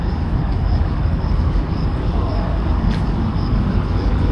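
Street ambience: a steady low rumble of road traffic, with a faint high-pitched pulsing chirp throughout and one sharp tick about three seconds in.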